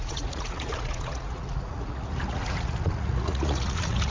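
Swirling river water and paddle splashes around kayaks, over a steady low rumble, with one sharp knock about two and a half seconds in.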